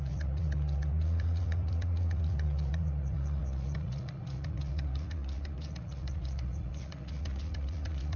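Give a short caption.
Hand trigger sprayer being pumped over and over, with quick clicking squirts as liquid rust remover hits rusty steel. Underneath is a low hum that wavers slowly in pitch and drops out now and then.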